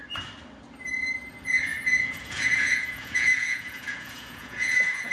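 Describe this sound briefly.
Casters of a steel rolling rack squealing in repeated high-pitched swells as the loaded rack is pushed into a powder-coating oven, over a steady low hum.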